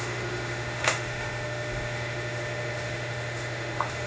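Steady low electrical hum, with a few short clicks from eating with the hands, the sharpest about a second in.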